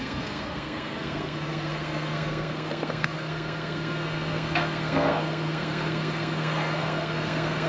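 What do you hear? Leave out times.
Telehandler engine running while it holds up the boom lift on its forks.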